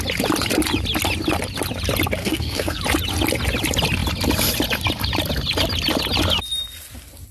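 A dog lapping and slurping watery porridge from a bucket: a rapid, irregular run of wet smacks and clicks that stops abruptly about six seconds in.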